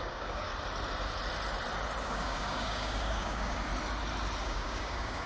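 Steady running rumble of a yellow local electric train moving away into the distance, with no distinct clicks or horn.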